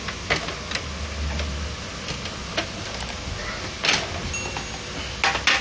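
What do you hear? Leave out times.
Scattered plastic clicks and knocks as the casing of an HP LaserJet 1010 laser printer is handled and its covers are opened for disassembly.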